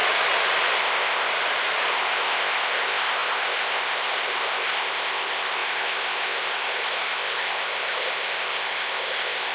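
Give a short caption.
Steady rushing of running water, an even, unbroken sound with no distinct events.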